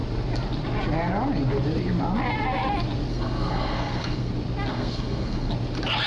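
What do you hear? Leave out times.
Newborn baby crying in short, wavering wails.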